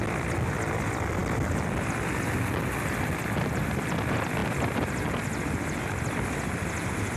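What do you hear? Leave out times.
Mil Mi-8-series transport helicopter running on the ground, a loud steady rush of turbines and rotor.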